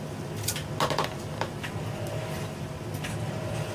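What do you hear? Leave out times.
A spatula spreading cream filling over a sheet cake on a wire cooling rack.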